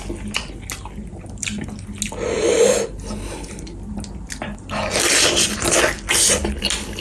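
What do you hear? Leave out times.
A person chewing curried meat and fish in thick sauce with the mouth open, with wet smacking and many sharp mouth clicks.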